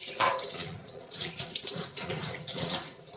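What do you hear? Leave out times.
Kitchen tap running into a sink while dishes are washed by hand, with a few sharp clinks of utensils.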